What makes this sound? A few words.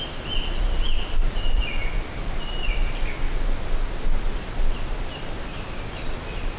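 bird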